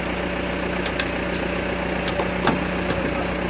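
An engine idling steadily, with a low even hum, and a few faint clicks.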